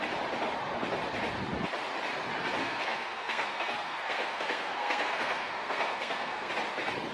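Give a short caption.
Train running past with a steady rumble and clatter.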